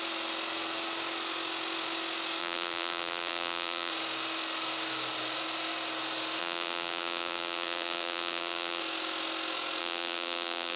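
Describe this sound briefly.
Milwaukee 2802 cordless hammer drill running continuously under load, boring a masonry bit into concrete, pushed beyond its rated capacity.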